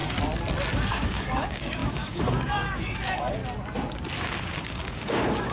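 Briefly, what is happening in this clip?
Scattered voices of spectators and players on and around a youth football field.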